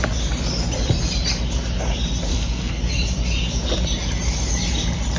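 A box of lovebird chicks making faint, high, squeaky peeps, over a steady low hum.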